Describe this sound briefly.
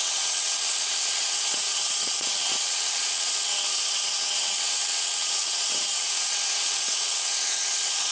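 Angle grinder with a sanding disc running steadily, a constant motor whine with a hiss, while a wood-and-epoxy knife blank is sanded to shape against the disc.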